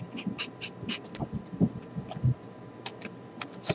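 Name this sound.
marker writing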